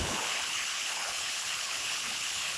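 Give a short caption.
Soochipara waterfall's rushing water as a steady hiss, with a few deeper rumbling swells that come and go.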